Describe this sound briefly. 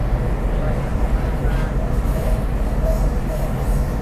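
Steady low rumble of a SEPTA Market-Frankford Line train running on its rails, heard from inside the car, with a few light clicks from the wheels and car body.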